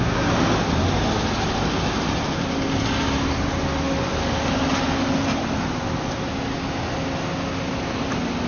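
Honda NSR250R's two-stroke V-twin idling steadily through its Dog Fight expansion-chamber exhaust, holding an even pitch with no revving.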